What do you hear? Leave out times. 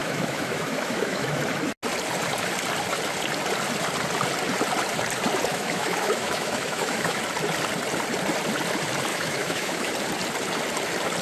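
Shallow stream running over rocks: a steady rush of water.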